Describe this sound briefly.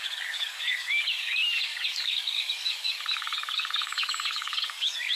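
Lesser spotted woodpecker drumming.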